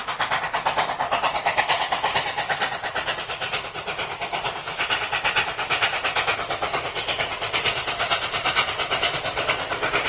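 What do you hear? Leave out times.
Steam locomotive 5910, a NSWGR 59 class 2-8-2, working a passenger train, its exhaust beating in a rapid, steady rhythm as the train runs past.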